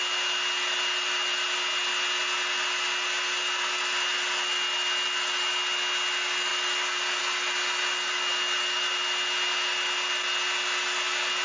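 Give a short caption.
Proxxon MF 70 mini milling machine under CNC control.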